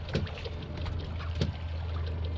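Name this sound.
water on hull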